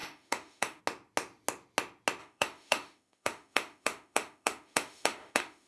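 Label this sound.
hammer on anvil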